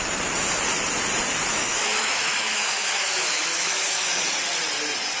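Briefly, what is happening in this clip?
Handheld electric marble cutter sawing a granite slab: a loud gritty grinding over a steady high motor whine.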